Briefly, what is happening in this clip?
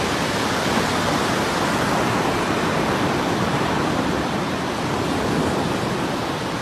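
Ocean surf breaking and washing up the shore: a steady rushing that swells and eases slowly.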